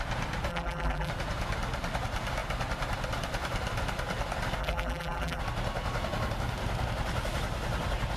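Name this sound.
steam engine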